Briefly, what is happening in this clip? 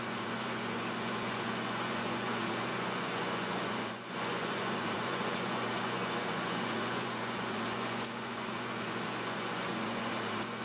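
Stick-welding arc crackling and hissing steadily on a loader's bucket-tilt pin bracket.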